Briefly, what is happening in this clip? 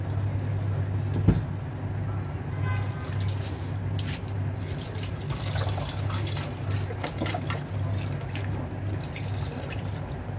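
Wet squelching and splashing of raw lungs being squeezed and rinsed by hand in water in a stainless steel sink.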